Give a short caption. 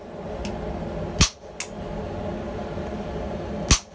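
Hand hammer blows on a hot steel bar lying on a steel anvil block: about a dozen sharp, irregularly spaced metallic strikes.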